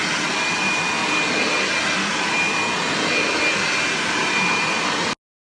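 Hair dryer blowing steadily, with a faint high whine over the rush of air, then cutting off suddenly near the end.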